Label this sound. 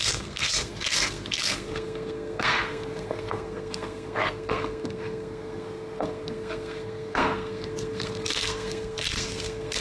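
pepper mill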